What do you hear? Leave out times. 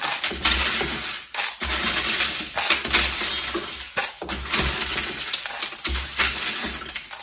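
Black plastic housing parts of a Melitta CI Touch coffee machine clattering and scraping as they are worked loose by hand.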